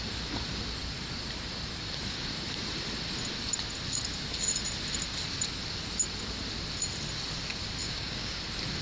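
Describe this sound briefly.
A steady, high-pitched outdoor chorus of insects.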